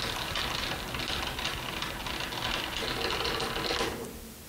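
Metal lathe cross slide being cranked by hand toward the rear, its handle and leadscrew giving a faint, irregular clicking and rattling that stops about four seconds in.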